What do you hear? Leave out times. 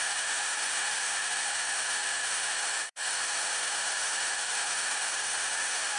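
Air assist on a Neje dual-diode laser module blowing a steady hiss of air while the laser cuts.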